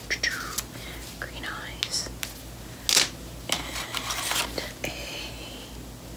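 Wax crayon scratching across paper in short colouring strokes, with one louder scrape about three seconds in.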